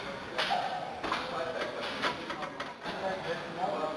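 Indistinct voices talking, with several sharp knocks, the clearest about a second and two seconds in.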